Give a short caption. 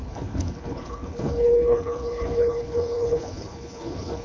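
JR 205 series electric train running, its wheels clicking and knocking over rail joints with a low rumble.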